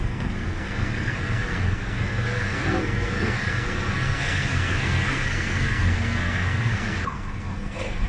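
Coconut-milk mixture boiling in a stainless steel pan on a gas burner: a steady low rumble with a hiss above it. The hiss drops away near the end.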